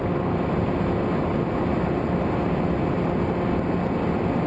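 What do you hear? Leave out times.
Electric motor and pusher propeller of a Zephyr FPV flying wing running with a steady drone under heavy wind rush over the onboard camera's microphone.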